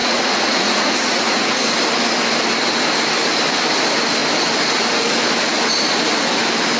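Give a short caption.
Steady, loud machinery noise of a running bottling line: a Krones filler and conveyor moving glass bottles, a constant din with a faint steady high whine through it.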